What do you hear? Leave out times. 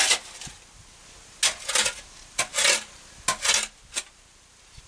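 A hand digging tool striking and scraping wet gravel and earth in a narrow hand-dug mining pit.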